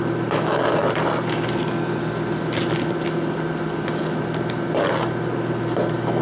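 Chef's knife scraping diced red onion off a plastic cutting board onto a paper plate: a few sharp knocks and short scrapes of the blade on the board, over a faint steady hum.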